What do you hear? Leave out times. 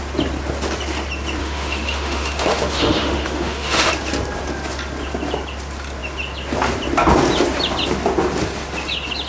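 Young rooster chicks peeping in many short, high chirps.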